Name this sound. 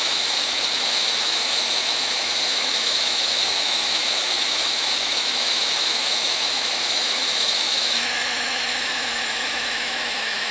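vacuum filler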